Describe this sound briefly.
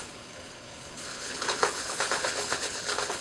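Shaving brush scrubbing lather into a beard: faint, scratchy rubbing in quick strokes.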